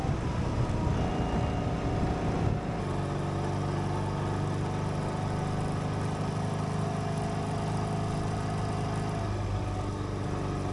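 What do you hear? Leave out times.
Motorcycle engine running while riding along a road, with wind noise over the microphone.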